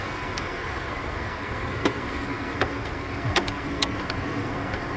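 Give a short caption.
Steady noise of street traffic passing outside, heard from inside a parked campervan. A few light clicks and taps are scattered through it, from handling a carton and a steel tumbler at the counter.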